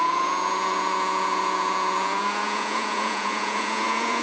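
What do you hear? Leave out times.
SMEG retro countertop blender's motor blending crêpe batter of flour, milk and eggs.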